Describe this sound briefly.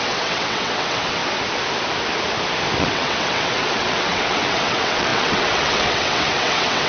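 Choppy ocean waves breaking over a rock shelf, a steady loud rush of surf and churning white water.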